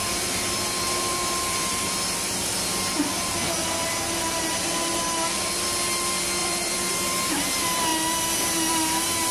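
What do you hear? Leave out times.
Router spindle on a six-axis robot arm running at high speed while trimming a moulded plastic part.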